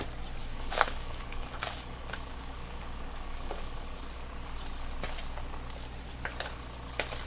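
Fingers working apart a packed, damp hibiscus root ball: soil crumbling, fine roots tearing and small grains pattering onto newspaper, heard as soft scattered crackles and ticks.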